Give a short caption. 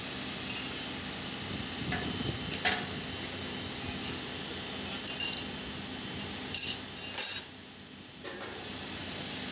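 Sharp metal clanks and clinks from steel frame members being struck and handled.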